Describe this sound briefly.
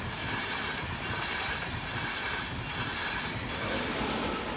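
Edinburgh express passenger train passing the crossing.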